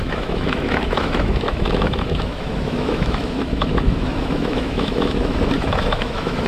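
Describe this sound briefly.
Mountain bike riding over bumpy grass: tyres rumbling and the bike rattling, with wind buffeting the microphone.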